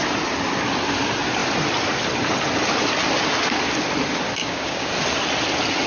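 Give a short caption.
Sea waves washing against the rocks of the shore, a steady rush of surf with a few faint clicks.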